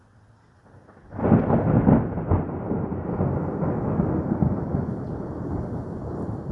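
Thunder: a sudden loud crack about one and a half seconds in, then a long rumble that slowly fades.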